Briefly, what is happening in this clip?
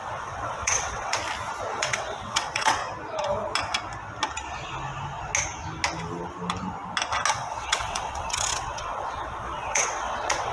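Irregular sharp metallic clicks and clinks, several much louder than the rest, from a wrench and pulley holder as the water pump pulley bolts on a Toyota 2GR-FE V6 are tightened to torque.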